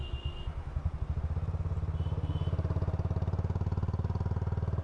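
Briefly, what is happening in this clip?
Royal Enfield Bullet's single-cylinder engine running as the bike is ridden, its exhaust beats coming in a fast, even rhythm.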